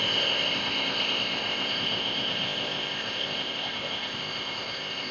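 Five-axis dental CAD/CAM milling machine at work, its high-speed spindle driving a fine bur through a white disc blank: a steady high whine over an even noisy hiss.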